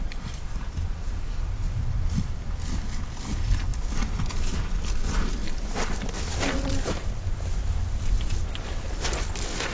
Teriberka, Murmansk district, Sekretarskoe Lake, Russia - Reflections of Rocks Water Voice
Dead quiet place at the Sekretarskoe Lake near the Barents Sea. Insects attack. Unusual acoustic reflections in unusualy silent place.
Recorded with Tereza Mic System - Zoom F6
Мурманская область, Северо-Западный федеральный округ, Россия